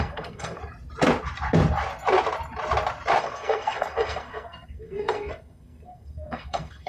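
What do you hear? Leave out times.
Microwave popcorn packaging being handled and opened at a kitchen counter.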